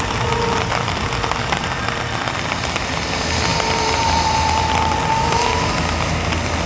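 Heavy rain falling steadily, a dense hiss of drops, with a low hum and faint held tones underneath.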